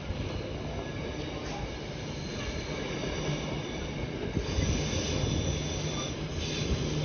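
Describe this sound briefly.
A loaded intermodal freight train's container wagons roll steadily past at speed. The wheels keep up a continuous rumble on the rails, with brief high-pitched tones at times.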